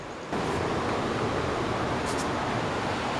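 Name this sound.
surf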